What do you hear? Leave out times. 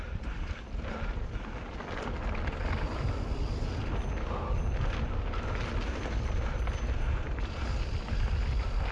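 Steady wind rumble on a mountain biker's camera microphone while riding downhill singletrack, with scattered knocks and rattles from the bike and tyres over the dirt trail.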